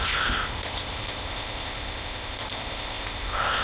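A few sharp computer mouse clicks over near-silent room tone: a quick pair about a second in and another pair a little past the middle.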